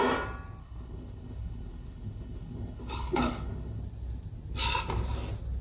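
A metal spoon in a large aluminium pot of steamed rice pulao: a sharp metal clank that rings briefly at the start, a single knock about three seconds in, then a short scrape as the spoon lifts the rice, with a faint low hum underneath. The rice is being checked after steaming on dum.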